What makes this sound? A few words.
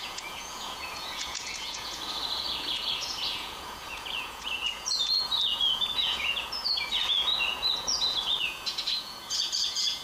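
bird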